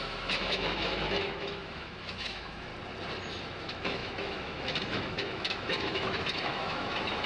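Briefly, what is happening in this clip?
Automated side-loader garbage truck at work: the diesel engine runs steadily while the hydraulic arm grabs, lifts and empties wheeled trash carts into the hopper, in repeated stretches of clanking and clatter. Sharp bangs of carts and metal come now and then.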